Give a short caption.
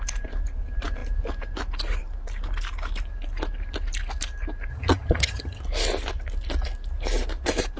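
Close-miked eating of a spicy cold noodle salad: wet chewing with many quick mouth clicks and smacks, and a few longer, louder mouthfuls. A steady low hum runs underneath.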